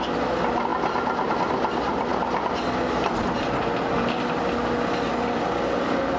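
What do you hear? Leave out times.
Sumitomo S260F2 hydraulic excavator running as its boom, arm and bucket are worked and the upper body swings: steady diesel engine sound with hydraulic whine that rises and falls in pitch several times, and scattered knocks and clatters.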